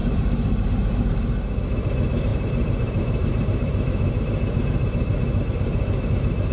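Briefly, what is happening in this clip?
CP class 1400 diesel-electric locomotive idling steadily at a standstill.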